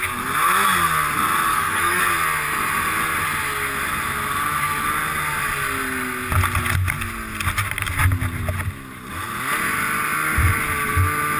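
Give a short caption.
Two-stroke snowmobile engine, bored out to 880 cc and being broken in, running under load with the revs rising and falling as it rides.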